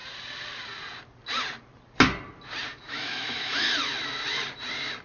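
Cordless drill driving a screw into a metal chair frame, running in three bursts with its motor pitch rising and falling as the trigger is worked. There is a sharp click about two seconds in.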